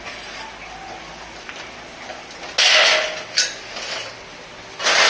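Lengths of sheet-metal furring channel clattering and scraping against each other as they are handled. There is a sudden loud metallic rattle about three seconds in, a sharp click soon after, and another rattle near the end.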